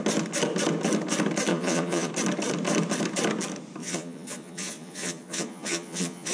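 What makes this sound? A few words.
ratchet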